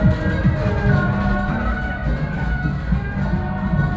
Chongjian St., Tamsui Dist., New Taipei City - Walking in the old alley
Walking in the old alley, temple fair
New Taipei City, Taiwan